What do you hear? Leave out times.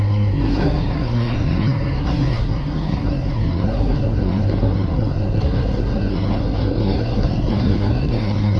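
Diesel railcar running along the line, heard from inside the car: a steady, loud engine drone with rail noise.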